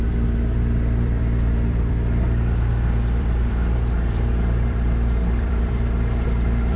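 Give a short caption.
A sailboat's engine running at steady revs while motoring along, an even, unchanging drone.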